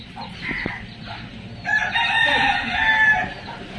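A rooster crows once, a single drawn-out call of about a second and a half starting about two seconds in. A sharp click is heard just under a second in.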